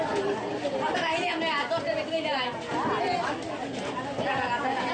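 Several people talking over one another at close range, with a few brief knocks among the voices.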